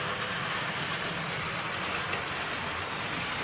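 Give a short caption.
Model railway trains running on the layout: the small electric motors of the locomotives whirring and the wheels rolling steadily over the track.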